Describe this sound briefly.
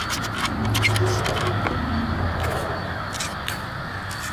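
Scattered small clicks, taps and scrapes of a 20-gauge percussion side-by-side muzzle-loading shotgun being loaded in a hurry: ramrod, wads, shot and cap tins handled on a wooden table.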